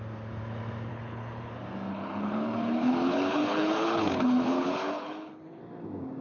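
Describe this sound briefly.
2026 Porsche 911 Turbo S (992.2) twin-turbo flat-six accelerating hard. Its pitch climbs repeatedly and drops back at each upshift. Several loud rushing surges come through as the car passes close by.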